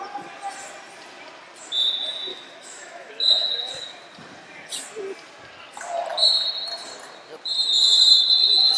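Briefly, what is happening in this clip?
A wrestling bout in a large hall: about a dozen short, high-pitched squeaks at irregular intervals.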